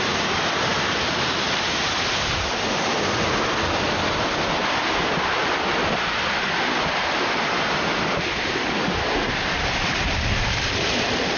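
Waterfall rushing and splashing close by: a loud, steady roar of falling water.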